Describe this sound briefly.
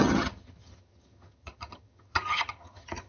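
A metal clink.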